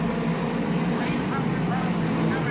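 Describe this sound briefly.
A pack of 358 modified dirt track race cars running at racing speed, their V8 engines making a loud, continuous drone that rises and falls as the cars pass.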